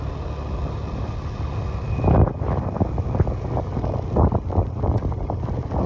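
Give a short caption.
Motorcycle engine running steadily while riding, with wind rushing on the microphone.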